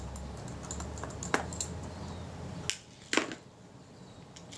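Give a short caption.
Small metal tools clicking against metal: a jeweller's screwdriver and tweezers being set down, picked up and touched to the lens body's tiny screws, about five sharp clicks in all.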